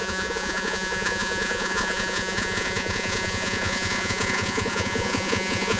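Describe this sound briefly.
Caterpillar C27 V12 diesel of a Morbark 2355 flail chipper idling steadily and loudly while cold.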